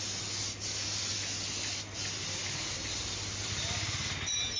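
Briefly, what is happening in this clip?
Paint spray gun hissing steadily as it sprays.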